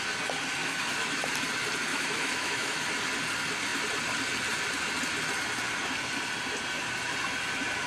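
Steady tropical forest ambience: an even hiss with a faint high steady tone running through it, and two light ticks in the first second and a half.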